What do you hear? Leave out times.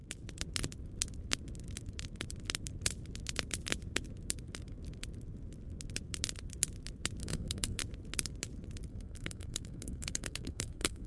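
Wood campfire crackling, with many sharp irregular pops over a steady low rumble.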